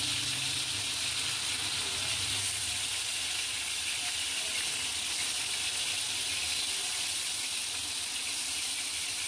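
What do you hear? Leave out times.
Marinated chicken pieces sizzling in hot ghee on a flat tawa griddle, a steady frying hiss as more pieces are laid in.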